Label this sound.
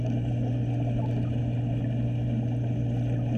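welding arc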